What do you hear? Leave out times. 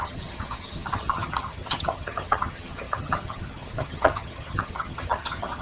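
Typing on a computer keyboard: irregular runs of quick keystrokes.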